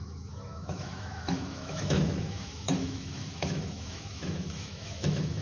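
A metal spatula stirs fried fenugreek leaves in a stainless steel karahi, scraping and clicking against the pan about once a second from about a second in, over a faint sizzle of oil.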